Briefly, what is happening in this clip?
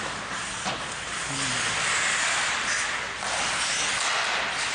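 Ice hockey play: skate blades scraping and hissing on the ice, with a few sharp clacks of sticks and puck.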